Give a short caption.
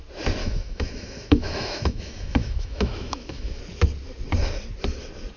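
Footsteps going down wooden stairs.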